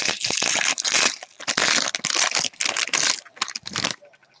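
Foil wrapper of a 2016 Topps Series 1 jumbo baseball card pack crinkling and rustling as hands work it open and off the cards, in a run of quick bursts that stops about four seconds in.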